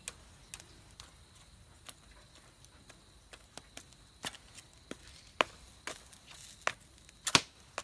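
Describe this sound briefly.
A kitchen knife cutting into a whole chicken on a wire grill rack over charcoal.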